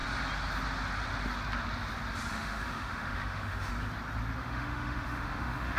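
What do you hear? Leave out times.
Steady urban and construction-site background: a heavy engine running under a hum of road traffic.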